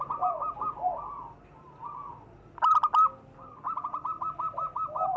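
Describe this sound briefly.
Zebra doves (perkutut) cooing: repeated staccato coos and fast runs of short notes, with more than one bird calling over another at times.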